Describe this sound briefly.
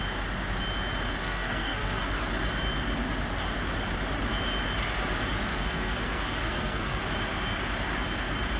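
Heavy diesel machinery running steadily.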